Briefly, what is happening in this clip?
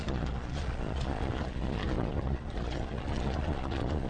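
Wind rushing over the microphone as a YT Decoy mountain bike descends a dirt trail at speed, with tyre noise and frequent sharp clatters and knocks as the bike rattles over rocks and roots.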